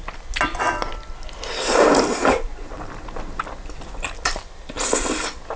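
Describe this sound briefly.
Close-miked eating of maratang: wet chewing with many small clicks, broken by a few short slurps of soup and glass noodles.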